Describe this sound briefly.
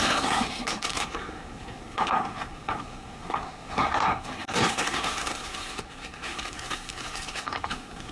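Crinkling and rustling of a clear plastic bag and a paper towel handled over a brass badge coated in metal-cleaning paste, in irregular bursts.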